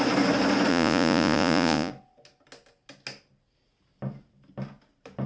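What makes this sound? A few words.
sewing machine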